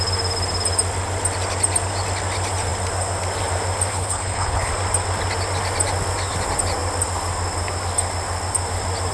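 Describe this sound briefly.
Insect trilling steadily at one high pitch in two long stretches.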